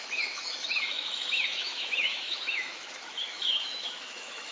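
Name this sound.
bird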